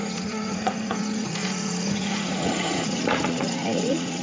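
A stack of fidget spinners spinning on one another, their ball bearings whirring in a steady low hum, with a few light clicks as fingers flick them and set another on top. The hum drops slightly in pitch about one and a half seconds in.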